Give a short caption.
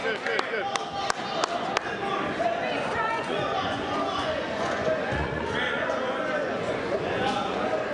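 Echoing gymnasium din of many overlapping voices talking and calling out at a wrestling meet.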